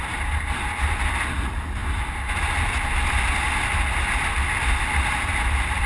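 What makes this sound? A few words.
wind noise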